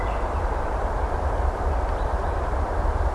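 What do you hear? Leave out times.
2M62U twin-section freight diesel locomotive, with two-stroke V12 diesel engines, running in the distance as it approaches with its train.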